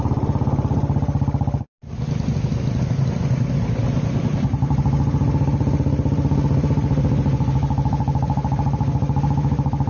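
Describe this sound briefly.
Motorcycle engine running steadily while riding, heard throughout.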